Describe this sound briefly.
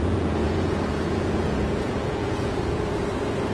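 Road and engine noise inside a car cabin at highway speed: a steady rumble.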